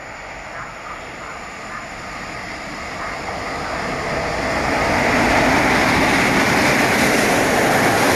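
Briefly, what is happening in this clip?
Passenger train hauled by a PKP EP07 electric locomotive pulling into a station.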